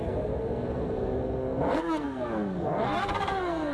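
Idling superbike engine revved twice with the bike standing still: a quick blip about two seconds in, then a longer rev held briefly and falling back to idle near the end.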